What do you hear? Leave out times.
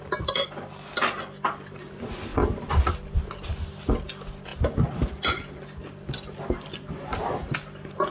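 Metal cutlery clinking and scraping on a ceramic dinner plate in short, irregular clicks during a meal, over a faint steady hum.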